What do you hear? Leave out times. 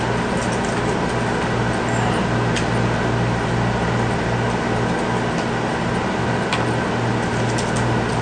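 A steady low electrical hum.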